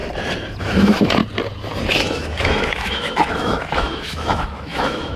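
A racer breathing hard, with irregular footfalls and gear knocking, heard close on a chest-mounted camera's microphone.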